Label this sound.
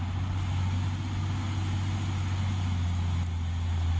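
truck engine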